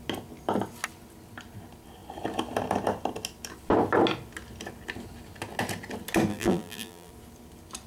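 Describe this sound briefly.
Small metal parts being handled while the grip panels are unscrewed from a Ruger Mark III pistol frame with an Allen key: irregular light clicks and taps of metal on metal and on the grip panels, with short rustling handling noise between them.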